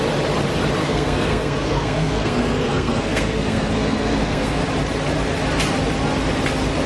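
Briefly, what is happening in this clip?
Busy open-air market crowd ambience: indistinct crowd murmur over a steady low hum and rumble, with a couple of faint clicks.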